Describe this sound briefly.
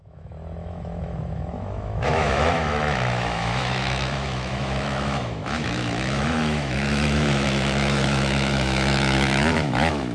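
450cc dirt bike engines revving hard up a steep hillclimb, their pitch rising and falling with the throttle.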